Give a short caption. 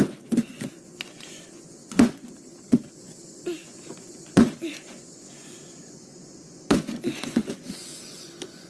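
Hammer blows on a cardboard box.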